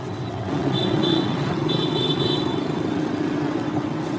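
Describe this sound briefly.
Street traffic going by.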